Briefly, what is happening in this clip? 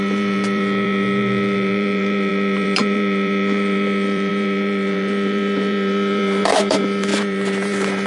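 Steady electrical hum, a low pitch with many overtones, broken by a few sharp knocks.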